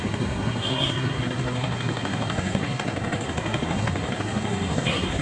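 Steady low rumble of distant road traffic, motorbikes and cars, with a couple of brief faint high chirps about half a second in and again near the end.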